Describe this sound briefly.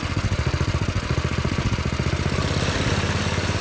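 Predator 212cc single-cylinder four-stroke engine idling with a steady, rapid putter while its carburetor idle screw is turned with a screwdriver to set the idle speed.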